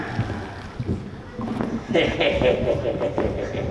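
Actors' raised voices without clear words during a staged struggle, quieter for the first second and a half and then louder, with a few short knocks.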